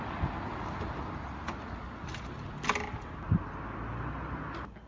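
Street background noise: a steady hum of traffic with a few scattered sharp clicks and a low knock, dropping off abruptly near the end.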